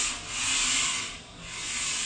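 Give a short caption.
Sandpaper on a hand-held wooden sanding block rubbed back and forth along a wooden board: a rasping hiss with each stroke, about three strokes, the last slower and softer.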